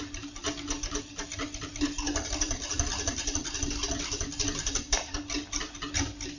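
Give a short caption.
Wire whisk stirring chocolate pastilles into hot ice-cream base in a stainless-steel saucepan. It starts with scattered light clinks.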